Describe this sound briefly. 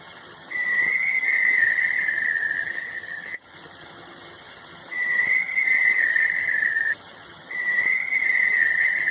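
A tinamou's call.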